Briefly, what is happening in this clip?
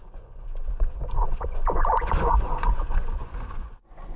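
A 2014 Sherco 300 SE-R two-stroke dirt bike crashing off a trail edge and sliding down a steep, rocky, brushy hillside: engine noise mixed with scraping and grinding through dirt and branches. Several sharp knocks sound as the bike and rider hit the ground.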